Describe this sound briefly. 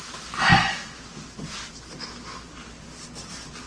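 Wooden blocks handled and set down on a wooden base.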